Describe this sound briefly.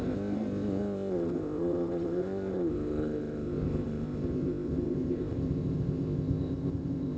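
Motorcycle engine running under throttle, its pitch rising and falling.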